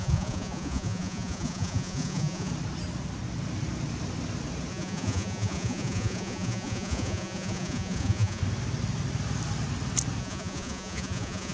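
Steady low outdoor background rumble with a light hiss above it, and a single sharp click about ten seconds in.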